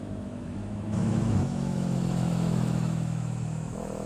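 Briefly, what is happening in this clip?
Sport motorcycles passing one after another through a tight corner. Each engine rises and falls in pitch as the rider eases off into the bend and accelerates out of it.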